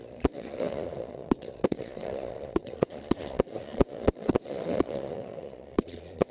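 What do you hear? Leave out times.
Fireworks display heard at close range: aerial shells launching and bursting, many sharp bangs in quick, irregular succession over a continuous noisy background.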